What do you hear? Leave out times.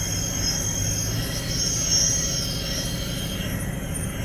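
Valve seat cutting machine's spinning cutter working a valve seat in a Toyota 22R cylinder head, with a steady high-pitched metal squeal over the machine's running noise.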